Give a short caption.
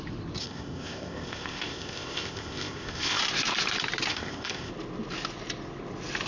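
A taiyaki being handled in its paper bag: scattered crinkles and clicks.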